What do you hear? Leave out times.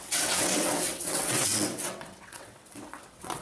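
Sharp knife cutting through a polystyrene foam insulation board, scraping in two spells of strokes.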